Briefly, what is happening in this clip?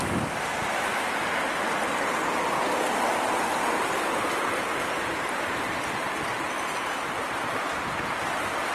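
Steady rushing of the Aisne river in flood: fast, high, muddy water swirling past the quay wall.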